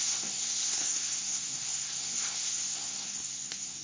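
Boiled peanuts with onion and curry leaves sizzling in hot oil in a nonstick kadai, a steady hiss that eases a little near the end, with a few light clicks from stirring.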